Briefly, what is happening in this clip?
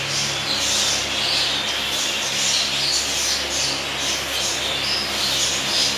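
A flock of budgerigars chirping and chattering continuously, many short calls overlapping, with a low hum coming and going underneath.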